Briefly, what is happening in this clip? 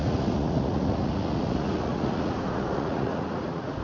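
Small surf breaking and washing up a sandy beach, swelling and ebbing in waves.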